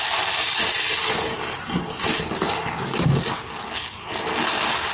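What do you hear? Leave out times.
Sudsy kitchen sponges squeezed by hand in thick soap foam.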